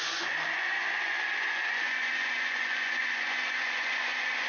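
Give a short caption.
A few clicks and knocks.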